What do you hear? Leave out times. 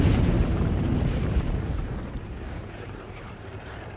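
Artillery shells exploding.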